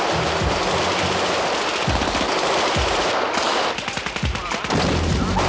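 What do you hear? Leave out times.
Sustained rapid automatic gunfire.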